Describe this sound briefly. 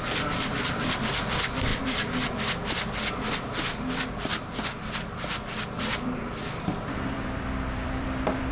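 Sesame seeds being sprinkled over a plate of fried chicken gizzards.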